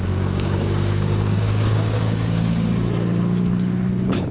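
An engine running steadily, its pitch rising a little about one and a half seconds in, then cutting off with a sharp click near the end.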